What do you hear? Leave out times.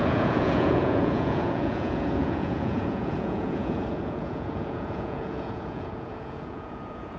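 Boeing 747-400 freighter's four jet engines at takeoff power: a loud, steady jet roar with a high whine that slides slowly lower in pitch. The roar builds through the takeoff roll and liftoff, peaks.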